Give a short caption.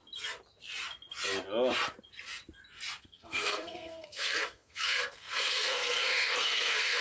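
Goat being milked by hand into a plastic bucket.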